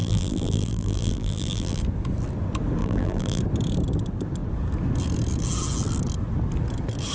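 Spinning fishing reel being cranked to bring in a hooked ray, its gears whirring in repeated spells, over a steady low rumble.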